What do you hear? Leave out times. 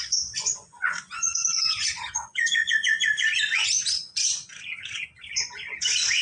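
A mix of aviary birds calling: bursts of chirps, squawks and whistled phrases.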